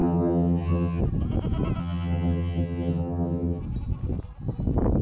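A large flock of sheep bleating, many calls overlapping one another.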